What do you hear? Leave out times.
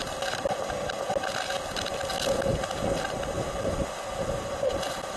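Hurricane eyewall wind blowing against a vehicle, heard from inside, with wind-driven rain pelting the glass and many sharp hits and rattles on the body.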